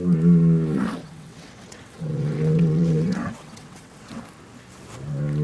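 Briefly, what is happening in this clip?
Bazadaise cattle mooing.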